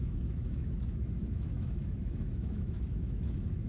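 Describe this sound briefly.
Cabin noise of a Boeing 737 during its landing rollout, ground spoilers up: a loud, steady low rumble of engines and runway wheels that eases slightly as the aircraft slows.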